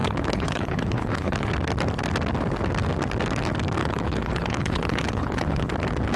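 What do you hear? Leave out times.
A 2005 Suzuki Boulevard C50's 805 cc V-twin engine running steadily at road speed, mixed with wind noise on the mounted phone's microphone.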